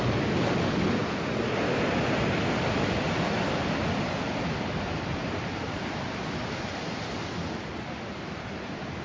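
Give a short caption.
Sea surf washing and breaking against a rocky shore, with wind buffeting the microphone.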